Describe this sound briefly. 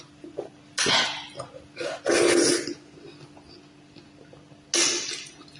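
Close-up eating sounds of fufu with slimy ogbono soup eaten by hand.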